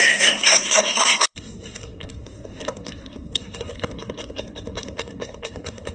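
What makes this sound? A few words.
dog chewing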